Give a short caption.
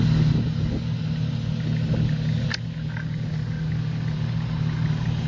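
John Deere combine harvester and tractor engines running steadily in a low drone, with about six sharp clicks scattered through.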